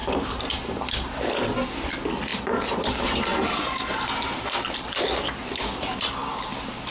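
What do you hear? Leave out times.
Fingers scooping and scraping rice and curry across metal plates while eating by hand, with irregular clinks and scrapes of plates and bowls on the table.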